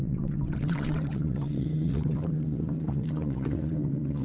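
Steady low hum of the boat's electric trolling motor holding position, with scattered light clicks and knocks on the boat.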